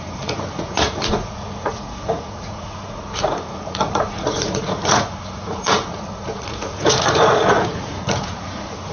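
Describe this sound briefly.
Plastic K'nex pieces clicking and rattling as they are handled and snapped onto the model. There are a few sharp clicks.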